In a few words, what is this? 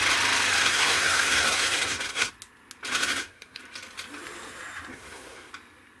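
quilting machine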